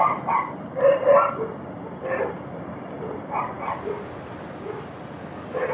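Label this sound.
dog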